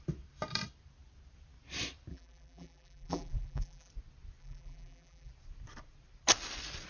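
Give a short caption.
Handling noises from a paper charcoal bag and charcoal-grill parts: a few brief rustles and knocks.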